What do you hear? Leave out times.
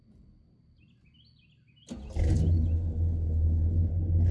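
Birds chirping.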